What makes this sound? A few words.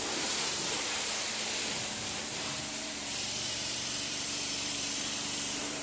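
pressure washer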